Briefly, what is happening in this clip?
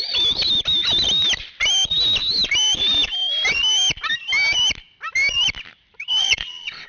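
Bald eaglets calling.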